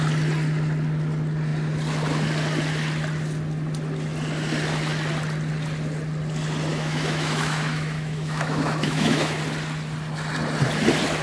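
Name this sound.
waves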